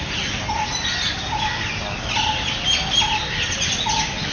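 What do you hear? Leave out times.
Many wild songbirds chirping and trilling at once.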